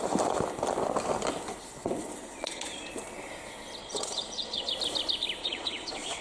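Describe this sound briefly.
Footsteps scuffing over a gritty concrete floor in an empty brick room.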